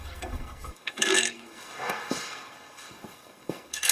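Ratchet wrench with a 10 mm socket clicking in short, faint raspy bursts as it unbolts a steel bracket, with a few light metal clicks.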